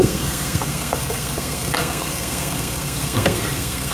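Used frying oil with lemon pulp in a pot, still bubbling after the heat is switched off: a faint, steady sizzle of small bubbles as the lemon cooks out the rancid smell of the old oil. Three light clicks of a utensil against the pot come near the start, at about two seconds and near the end.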